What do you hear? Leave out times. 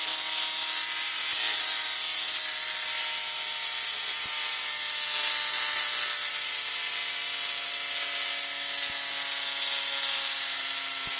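Rotary spark-gap Tesla coil running continuously, its spark arcing between two stacked toroids: a steady, loud buzz with a hissing crackle. The pitch of the buzz is set by the rotary gap's firing rate and wanders slowly up and down.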